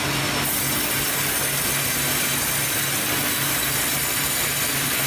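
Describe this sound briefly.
LBL Brenta log bandsaw line with its Spider hydraulic carriage running, a loud steady machine hum and hiss.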